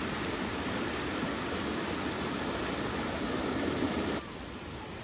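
River water rushing steadily. About four seconds in it drops suddenly to a fainter rush.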